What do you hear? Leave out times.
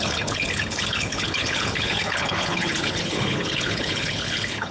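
Water poured from a plastic bottle into a glass baking dish.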